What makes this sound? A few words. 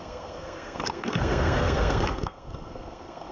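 wind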